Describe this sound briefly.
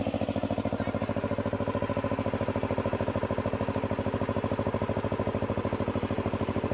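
Single-cylinder diesel engine of a walk-behind power tiller running steadily under load while ploughing a flooded paddy field.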